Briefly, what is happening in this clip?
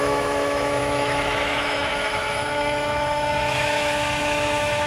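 500-size radio-controlled BO-105 scale helicopter with a four-blade main rotor in flight.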